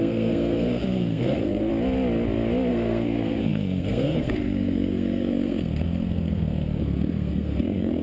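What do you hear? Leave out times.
Motocross bike engine revving hard and easing off over and over as the bike is ridden round a dirt track, heard close up from on the bike.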